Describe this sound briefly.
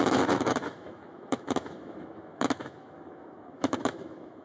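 Aerial fireworks shells bursting.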